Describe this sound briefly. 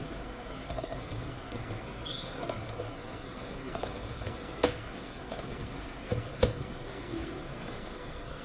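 Computer keyboard typing in scattered, irregular keystrokes, a few louder than the rest.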